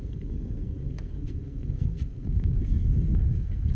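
Low wind rumble on the microphone of a small open boat, with water moving against the hull, growing louder about halfway through, and a few faint clicks.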